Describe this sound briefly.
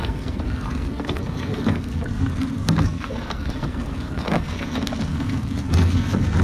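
Surfski being paddled: the carbon paddle blades splash into the water on alternate sides in a steady rhythm, over water rushing along the hull. Wind on the microphone adds a constant low rumble.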